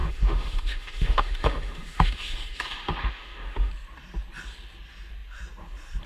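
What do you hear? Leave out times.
Ice hockey play heard from a goalie's camera: skate blades scraping and carving the ice in hissy stretches, with many sharp clacks and knocks of stick, puck and goalie gear. A low rumble of handling noise runs underneath.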